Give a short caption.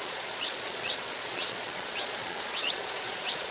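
Bulbul nestlings begging.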